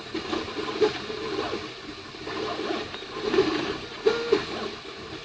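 Flashforge Creator 3D printer running a print: its stepper motors whine in short tones that jump up and down in pitch as the print head moves, over the steady hiss of its cooling fans.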